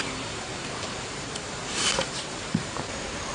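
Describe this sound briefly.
A few separate sharp chops of a small hatchet cutting into the basket's upright wooden stakes.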